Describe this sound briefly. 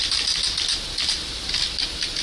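Typing on a computer keyboard: a few scattered keystrokes.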